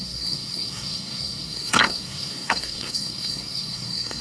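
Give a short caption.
Crickets chirring steadily and high-pitched in the grass.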